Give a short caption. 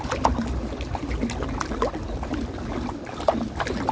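Water spilling over the shallow stone steps of a cascading fountain into the pools below, a continuous running sound full of irregular small splashes and trickles.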